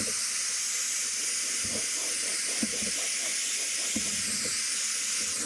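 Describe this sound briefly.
Airbrush spraying water-based paint: compressed air hissing through the gun.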